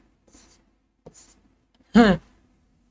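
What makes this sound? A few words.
marker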